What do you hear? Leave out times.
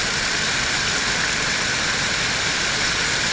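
Creek water spilling over low rock-ledge cascades, a steady rushing and splashing.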